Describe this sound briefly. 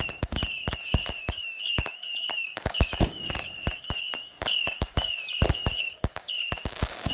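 Consumer fireworks going off in rapid succession: a dense run of sharp bangs and crackles.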